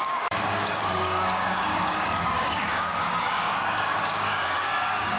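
Basketball game play: many short, high sneaker squeaks on the court, with the ball bouncing.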